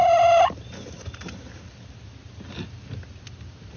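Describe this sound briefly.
Hens calling inside a wooden nesting box.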